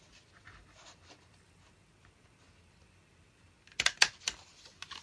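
Tim Holtz Tiny Attacher mini stapler clicking as staples are set through paper: a quick cluster of sharp clicks about three and a half seconds in, after light paper rustling, with more rustling and small clicks near the end.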